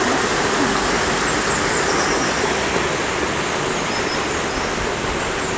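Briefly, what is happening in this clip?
Steady outdoor ambience: an even rushing noise with a few faint, short, high chirps now and then.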